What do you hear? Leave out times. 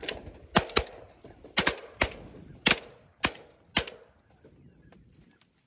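Shotgun volley at ducks flushing off the water.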